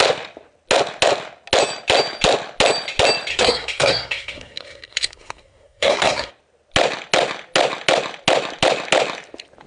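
Rapid string of 9mm Glock pistol shots, about twenty in quick pairs and short groups with brief pauses between them, as a competitor engages targets in a USPSA stage. A faint metallic ring, typical of a struck steel target, hangs over the shots from about one and a half to three and a half seconds in.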